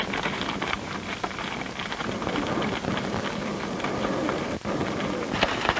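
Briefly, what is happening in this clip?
Steady crackling hiss, like rain.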